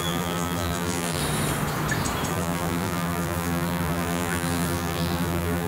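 Outdoor background: a steady hiss and an on-off low hum, with a few faint, short high bird chirps.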